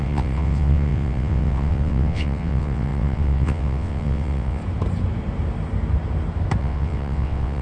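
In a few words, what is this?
tennis ball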